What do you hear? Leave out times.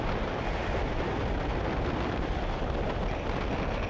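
Heavy, steady wind noise buffeting the microphone of a camera on a vehicle moving at speed, with a faint high whine rising out of it a few times.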